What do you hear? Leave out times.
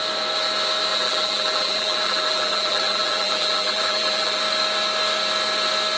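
Hydraulic winch test stand running: the hydraulic pump and motor give a steady whine of several fixed tones over an even hiss.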